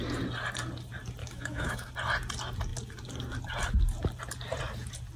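Serval biting and chewing on a raw whole quail held in a hand: faint crunching and tearing with scattered clicks, and a low thump about three and a half seconds in.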